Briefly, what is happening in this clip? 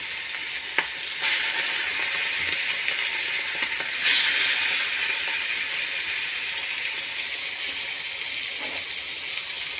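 Goat tripe (boti) in masala frying in a kadai. A loud sizzle starts at once and slowly dies down over the half-minute. Sharp clicks of a spoon against the pan come now and then.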